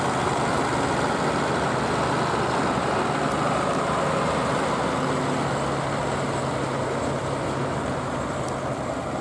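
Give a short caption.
Zetor tractor diesel engines running under load with a tractor-drawn SKPU 220 forage harvester chopping maize. A steady, dense machinery noise with a low engine hum.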